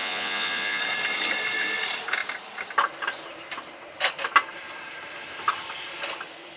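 Running sound from the cab of a Chiba Urban Monorail 0 Series suspended train, sped up fivefold. Several high steady tones sound for the first two seconds, then give way to a scatter of sharp clicks and ticks over a low hiss.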